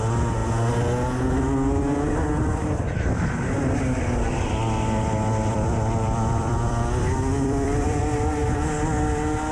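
Racing kart engine heard from onboard, rising in pitch as the kart accelerates, dropping about two and a half seconds in as the driver lifts off for a corner, then climbing steadily again for most of the rest before falling away at the end.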